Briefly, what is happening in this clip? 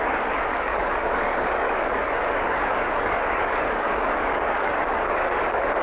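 A large audience applauding.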